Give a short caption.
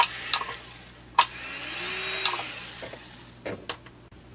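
Electric rotary tool with a burr, used to port a chainsaw cylinder, running up and winding down in two short runs, with clicks as it is handled.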